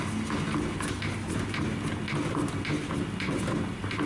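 Screwdriver tightening a screw terminal clamp on an electrical terminal block: light, irregular clicks and ticks as the screw is turned down onto the live wire and link.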